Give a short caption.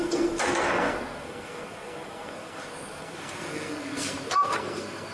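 KONE elevator car settling at a floor with a couple of clunks.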